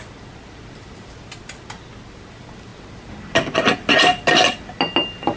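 Glass mason jar and its metal screw lid handled on a stainless-steel counter: a quick cluster of clinks and knocks about three and a half seconds in, a few of them ringing briefly, after some faint clicks.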